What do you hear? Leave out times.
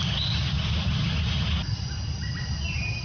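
Birds chirping and calling in the trees: a few short high chirps.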